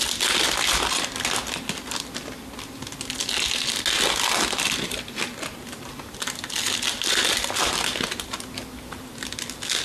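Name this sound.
pack wrapper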